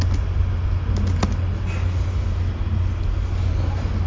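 A few scattered keystrokes on a computer keyboard as code is typed, over a steady low hum.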